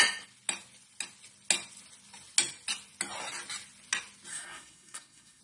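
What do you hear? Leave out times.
Metal spoon stirring chopped tomatoes and parsley in a frying pan, with irregular clinks and scrapes as it knocks against the pan.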